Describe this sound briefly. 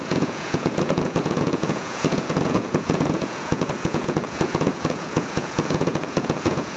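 Aerial fireworks display: many shells bursting in a dense, rapid barrage of bangs that keeps going without a pause.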